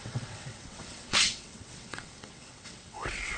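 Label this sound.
hand clap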